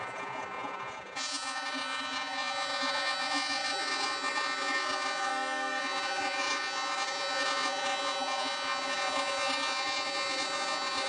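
Truck air horns held in a long, steady, multi-tone chord, starting suddenly about a second in, just after a passing truck's engine rumble, and sounding without a break, with a lower note joining shortly after.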